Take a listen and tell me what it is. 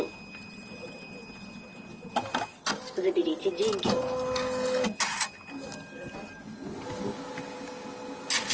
Sberbank-ATM-processed
Processed russian atm
16bit, atm, machine, recording, speech, voice